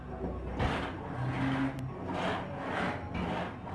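Suspended balance-training platform swaying on its hanging chains, giving a rubbing, creaking noise that swells about five times.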